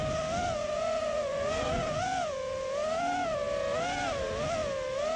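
FPV racing quadcopter's electric motors whining, the pitch swinging up and down every half second or so with the throttle, over a low rush of air.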